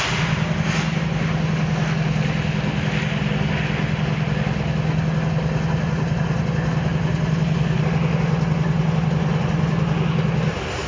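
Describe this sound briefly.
Union Pacific freight train passing.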